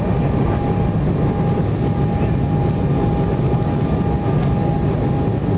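Jet airliner's engines at takeoff thrust, heard from inside the cabin during the takeoff roll and liftoff: a loud, steady roar with a thin, steady whine above it.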